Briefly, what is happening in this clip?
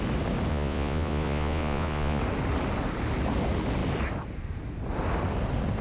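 Wind rushing and buffeting over the microphone of a skier heading downhill, mixed with the steady hiss of skis sliding on packed snow.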